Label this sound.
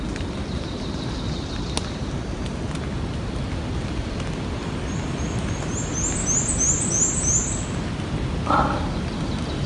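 bird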